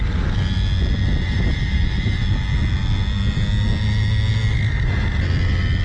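A 49cc air-cooled single-cylinder two-stroke pocket dirt bike engine running under way with a high, buzzing whine, its pitch dipping and rising a couple of times as the throttle changes, over a steady lower engine drone.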